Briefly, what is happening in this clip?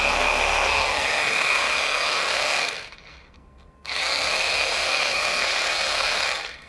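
Festool PSC 420 Carvex 18 V brushless cordless jigsaw running free, not cutting, with a steady high whine.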